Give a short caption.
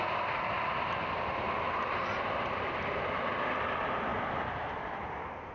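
Airplane engines taking off along the runway.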